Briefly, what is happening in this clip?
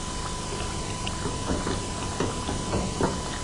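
A wooden spoon stirring veal in thick tomato sauce in a metal pot.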